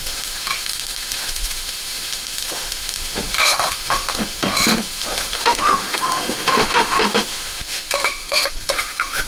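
Plastic rice paddle scooping and scraping cooked white rice out of an aluminium rice pot, a run of soft scrapes and clicks. A steel bowl clinks against the pot with a short metallic ring a few times near the end.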